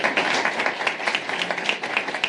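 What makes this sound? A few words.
applause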